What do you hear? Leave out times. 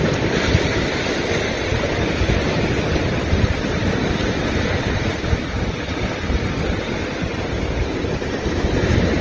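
Wind buffeting the microphone: a steady, fluctuating low rumble with a hiss over it.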